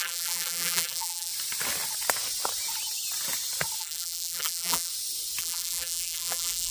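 Leaves and stems rustling and crackling as someone pushes through dense undergrowth on foot, with scattered sharp snaps of twigs and footsteps, over a steady high hiss.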